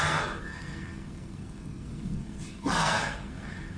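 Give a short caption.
A man breathing hard from exertion.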